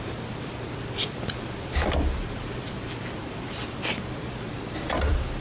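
Thick cardboard board-game tiles being shuffled and turned over in the hands: faint light clicks and scrapes, with two louder brief knocks of tile against tile, about two and five seconds in.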